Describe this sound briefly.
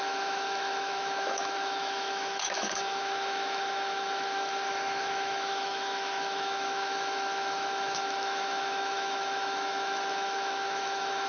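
Metal clicks and clanks of hand tools working a bearing puller and locking pliers on a planer's cutter drum shaft.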